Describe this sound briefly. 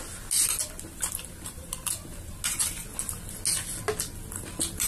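Small metal spoons clinking and scraping against ceramic plates, many sharp irregular clicks as two people scoop a dry, loose snack mix.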